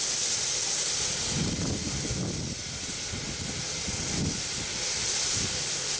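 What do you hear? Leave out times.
Steam hissing steadily from a standing 0-6-0 steam switcher locomotive, the 1923 Montreal Locomotive Works-built former Essex Terminal Railway No. 9. The high hiss swells and eases, with irregular low thuds now and then.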